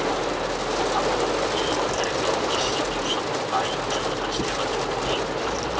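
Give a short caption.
Heavy rain beating on a car's roof and windshield, with tyres on the wet road, heard from inside the cabin as a dense, steady patter.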